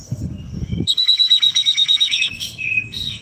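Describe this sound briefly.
Caged Oriental magpie-robin singing.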